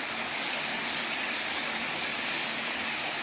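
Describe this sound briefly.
Steady, even background hiss with a faint low hum underneath, like a running fan or air conditioner; nothing else stands out.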